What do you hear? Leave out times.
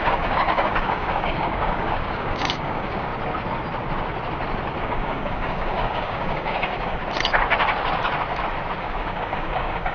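Steam-hauled train running along the line in the distance: a steady running noise that swells a few times, with occasional sharp clicks.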